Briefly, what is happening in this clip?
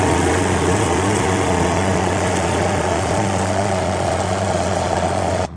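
Case Quadtrack tracked tractor's diesel engine running steadily under load, hauling a deep-tine cultivator through the soil.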